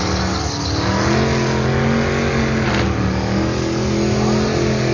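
Race car engine running at held revs, its pitch stepping up about a second in and then holding steady.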